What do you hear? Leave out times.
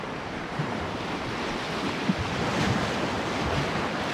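Rushing, splashing whitewater of a flooded river rapid running around a canoe, with waves breaking against the bow.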